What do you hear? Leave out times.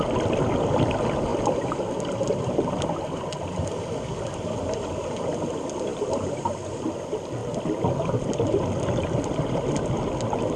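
Underwater sound on a scuba dive: a steady low rushing and bubbling of water, with faint scattered clicks.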